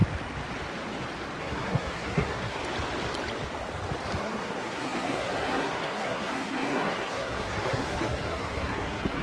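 Small waves washing on a sea shore, with wind buffeting the microphone in low gusts around the start and again near the end.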